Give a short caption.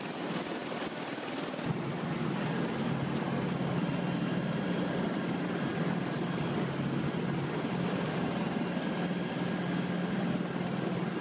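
Helicopter's engine and main rotor running on the ground close by, a loud steady noise.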